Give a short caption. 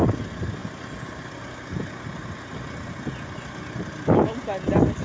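Motorbike riding along at road speed, its engine and the wind making a steady low rumble, with bursts of talk over it.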